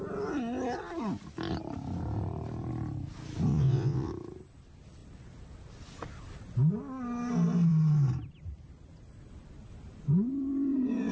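Lion roaring: a series of long, deep moaning calls. The clearest three come about every three and a half seconds, each rising then falling in pitch.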